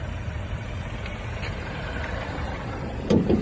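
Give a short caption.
Parked Mercedes-Benz E250 sedan with a low steady rumble as it idles.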